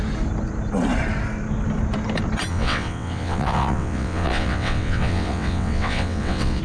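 Irregular knocks and clicks of gear being handled in the bottom of a fishing boat, over a steady low hum, with a short grunt-like sound about half a second in.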